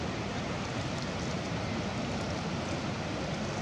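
Steady rush of surf and wind, with light splashing of water as a PVC ghost-shrimp suction pump is worked in the wet sand.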